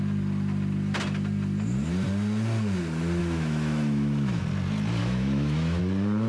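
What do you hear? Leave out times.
Citroën C3 Rally2 rally car's 1.6-litre turbocharged four-cylinder idling steadily.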